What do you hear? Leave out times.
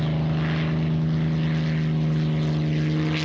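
Supermarine Spitfire T9's Rolls-Royce Merlin V12 engine and propeller running hard on the takeoff run.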